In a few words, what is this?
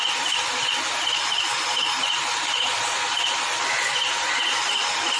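animal chirp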